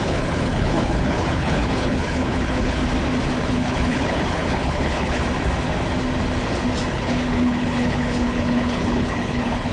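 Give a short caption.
Container freight train rolling past: a steady rumble and clatter of the wagons' wheels on the rails.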